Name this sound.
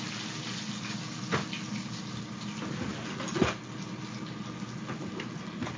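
frying pan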